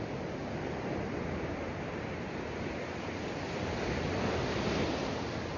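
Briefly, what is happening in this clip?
Mediterranean Sea waves breaking on a beach.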